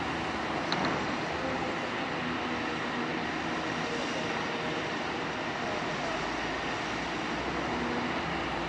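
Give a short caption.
Diesel engine of a Cat 325D tracked excavator working steadily while digging, mixed with the running of other heavy machinery.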